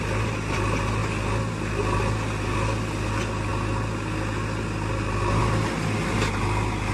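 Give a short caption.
A heavy vehicle's engine idling steadily, its sound changing abruptly several times.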